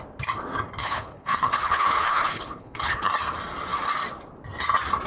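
A hand digging tool scraping through wet gravel and silt, in about six strokes with short pauses between them. The longest stroke is in the middle.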